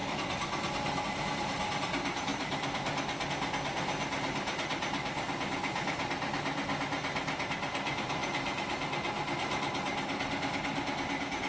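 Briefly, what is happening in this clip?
Caterpillar 330D L excavator's six-cylinder diesel engine running steadily under working load as the machine digs, swings and loads dirt.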